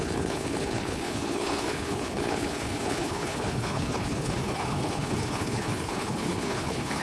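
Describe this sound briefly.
Small motorcycle engines of sidecar tricycles running at road speed, with wind and road noise from a moving vehicle. The engine drone is steady.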